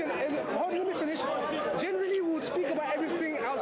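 Only speech: men arguing, their voices overlapping.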